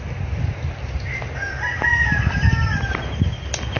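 A rooster crowing once, a single call of about two seconds starting about one and a half seconds in.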